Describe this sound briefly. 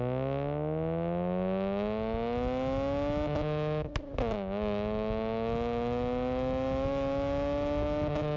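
Mazda RX-8's twin-rotor Wankel engine, heard right at the exhaust tip, pulling up through the revs with a rising note.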